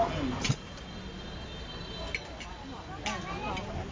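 Street background: a person's voice briefly at the start, then a steady hum of road traffic with a few sharp clicks.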